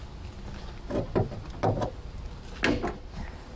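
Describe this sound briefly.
A few light knocks and clunks as a plastic horn speaker is test-fitted in a Subaru Forester's engine bay.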